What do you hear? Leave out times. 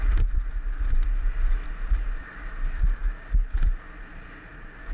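Wind buffeting the camera microphone in uneven gusts while riding fast down a dirt singletrack, with rolling tyre noise and a few brief knocks from bumps in the trail.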